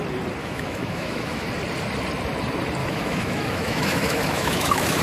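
Shallow waves washing in over wet sand at the water's edge, with wind on the microphone: a steady hiss that grows a little louder near the end.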